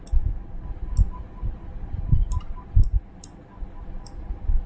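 Scattered sharp clicks, about six spread over five seconds, with two soft low knocks near the middle, from a computer pointing device used to hand-write numbers on screen.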